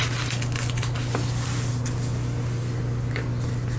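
A sheet of planner stickers being handled and a sticker peeled off and pressed onto a paper planner page: a sharp crisp tap at the start, then light paper crinkling and ticks that fade, with one more small tick near the end, over a steady low hum.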